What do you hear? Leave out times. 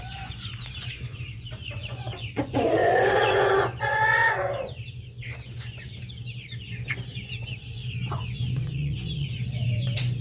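Poultry.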